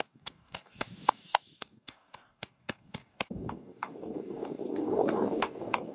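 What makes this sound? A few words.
pestle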